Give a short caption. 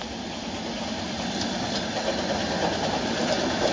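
An ER9M electric multiple unit pulls into the platform.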